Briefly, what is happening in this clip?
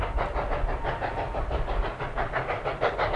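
Rio Grande K-36 narrow-gauge steam locomotive working a passenger train, its exhaust beating in a fast, even chuff.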